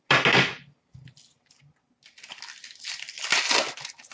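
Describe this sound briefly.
Handling an Upper Deck hockey card box and its foil packs: a run of short knocks and rustles.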